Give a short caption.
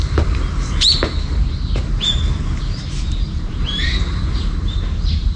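Small birds chirping in short, repeated calls.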